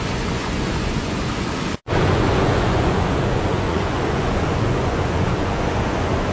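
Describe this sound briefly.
Mountain stream rushing over rocks and small waterfalls: a steady rush of water.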